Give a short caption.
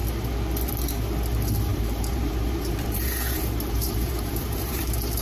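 Soft, wet squishing and rustling as cooked fideo noodles are pulled apart by hand in a metal colander, over a steady low hiss from chicken cooking in a skillet.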